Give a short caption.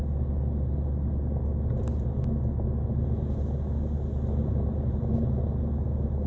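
A steady low rumble with a few faint clicks.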